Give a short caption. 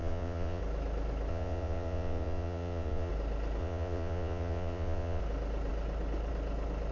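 A John Deere tractor's diesel engine running steadily while the tractor moves a load on its front loader.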